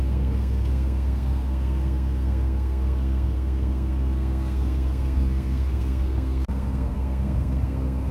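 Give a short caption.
Hunter 356 sailboat's inboard diesel engine running steadily under power, a constant low drone with even tones above it, over a hiss of water and wind.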